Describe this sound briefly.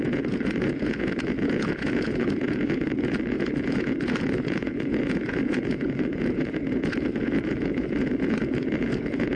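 A mountain bike ridden over rough ground: steady wind noise on the microphone over the rumble of the tyres, with constant small rattles and clicks.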